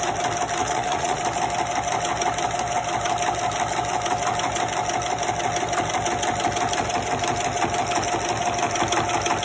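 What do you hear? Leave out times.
Pfaff sewing machine running continuously as it topstitches a long seam, a fast, even stitching rhythm over a steady motor hum.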